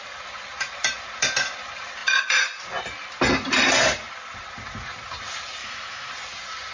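A string of clinks and clatters as a ceramic plate is scraped and set down on other plates, the loudest a longer scraping clatter about three and a half seconds in. Then a wooden spatula stirs sliced mushrooms in a wok over a faint sizzle.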